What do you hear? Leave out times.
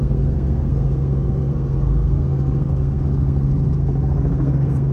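Helicopter engine and rotor running, heard inside the cabin: a loud, steady drone with one strong low tone and a pulsing rumble beneath it.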